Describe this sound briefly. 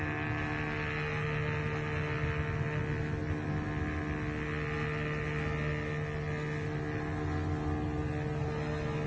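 Wireless thermal tattoo stencil printer feeding stencil paper through as it prints, its feed motor running with a steady hum and a higher whine.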